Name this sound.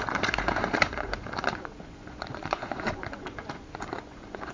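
plastic bag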